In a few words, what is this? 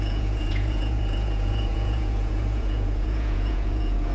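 rumble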